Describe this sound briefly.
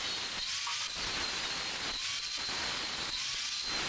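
Handheld angle grinder running with a steady high whine as its disc cuts through a protruding steel anchor bolt, throwing sparks.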